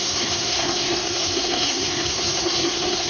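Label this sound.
lathe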